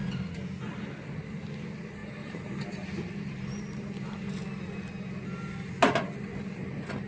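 A steady low drone, with one sharp knock about five and a half seconds in and a fainter click about a second later.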